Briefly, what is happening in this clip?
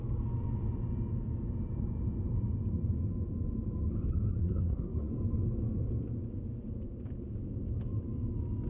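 Alfa Romeo 159 2.4 JTDm five-cylinder turbodiesel heard from inside the cabin at speed: a steady low engine, tyre and road noise that swells a little and eases off as the throttle is worked.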